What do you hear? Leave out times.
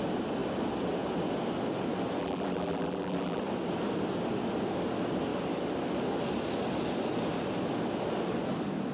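Steady rushing noise of a London Underground S stock train at a platform.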